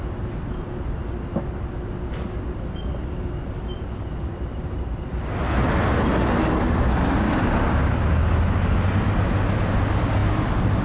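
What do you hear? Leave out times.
City street traffic.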